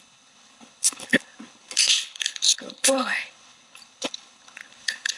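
A training clicker gives a sharp double click about one and a half seconds in, marking the puppy's sit. Light ticks and jingles from the dog's collar tag and claws on the wooden floor come before and after it.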